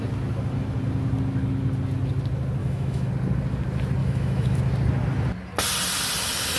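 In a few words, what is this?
air suspension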